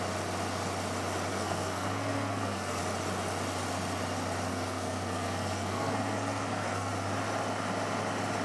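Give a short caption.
Al-Jon 400 logger baler's Cummins four-cylinder diesel engine running steadily while the machine works.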